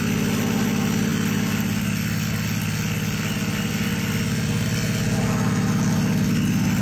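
Electric toothbrush buzzing steadily as it brushes a dog's teeth, growing a little louder about five and a half seconds in.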